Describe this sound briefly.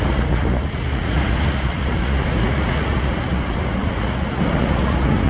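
Wind buffeting the microphone of a tour boat under way at speed, with the rush of water along the hull and the boat's engine running steadily underneath.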